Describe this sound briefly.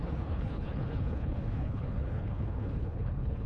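Motorcycle running under way, with a steady rush of wind over the microphone; the engine's pitch shifts a little as it rides.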